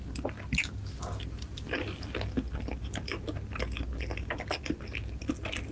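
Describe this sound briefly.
Close-up mouth sounds of a person chewing a mouthful of soft mango cream cake: many short, irregular clicks from the lips and mouth.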